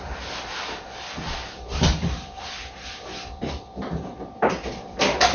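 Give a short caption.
Cleaning cloth wiping a surface in faint, repeated rubbing strokes.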